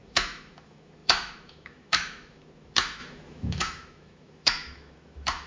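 Clear, watery hand-soap slime pressed with fingertips against a tabletop, making a sharp wet pop or slap about once a second, eight times in a steady rhythm.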